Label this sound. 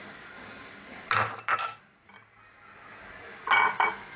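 dishes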